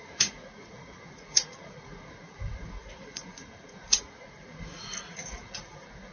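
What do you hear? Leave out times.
Plastic wrapping around a small stack of trading cards crinkling and clicking as it is handled and pulled open.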